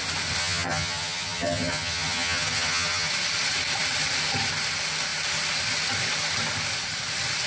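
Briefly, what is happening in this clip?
Chopped cabbage sizzling as it is stir-fried in hot oil with garlic and ginger in a wok, a steady hiss, with a wooden spatula scraping and knocking against the pan now and then.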